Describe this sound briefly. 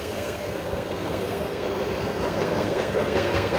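Double-stack intermodal well cars rolling past close by.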